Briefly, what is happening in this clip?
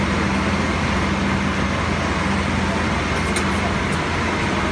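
Steady air-conditioning hum and low drone in the cabin of a parked Boeing 777-300ER, with a few faint clicks.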